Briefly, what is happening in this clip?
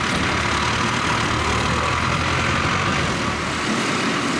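Tractor engines running steadily while ploughing, the engine note shifting at several points.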